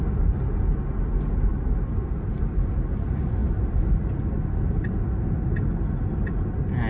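Steady road and tyre noise heard inside the cabin of a Tesla electric car under way, a low rumble with no engine note, with a few faint clicks.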